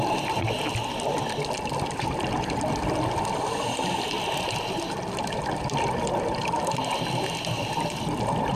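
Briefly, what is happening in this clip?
Scuba divers breathing underwater through their regulators: a steady bubbling wash of exhaled air.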